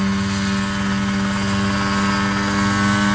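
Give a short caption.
Mosquito ultralight helicopter hovering low.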